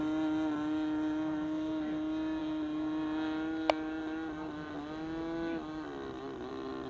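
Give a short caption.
Engine of a radio-controlled model PT-19 running in flight, a steady buzzing tone that slowly sinks in pitch.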